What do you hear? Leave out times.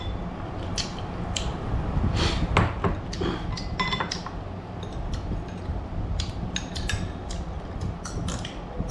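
Spoons clinking and scraping against porcelain bowls while eating, scattered clicks and knocks over a steady low hum.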